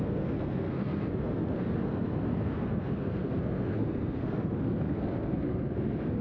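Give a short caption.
Car driving along a road.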